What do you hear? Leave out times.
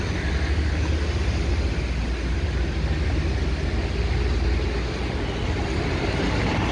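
Steady low rumble of traffic on a wide road, mixed with wind noise on the microphone.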